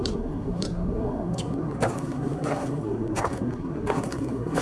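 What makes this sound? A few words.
footsteps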